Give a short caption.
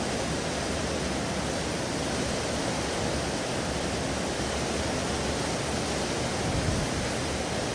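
Seawash churning in the wake at the stern of the 17,400-ton car ferry St. Nicholas, built 1980: a steady, unbroken rush of water with a low, even hum underneath.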